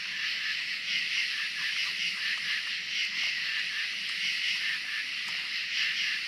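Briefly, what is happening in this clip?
Steady high-pitched chorus of night insects, an unbroken shrill buzzing with a fine, rapid pulsing texture.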